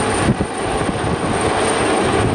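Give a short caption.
Coastguard search-and-rescue helicopter hovering low over the sea: its rotor and turbine engines run steadily and loudly, with a thin high whine over them.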